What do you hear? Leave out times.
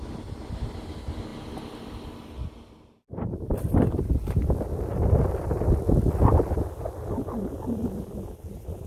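Wind buffeting the microphone in uneven gusts, a low rumbling rush.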